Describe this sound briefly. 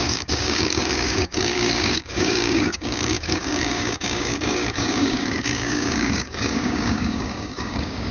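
Turning tool cutting a rough, irregular wood blank spinning on a lathe.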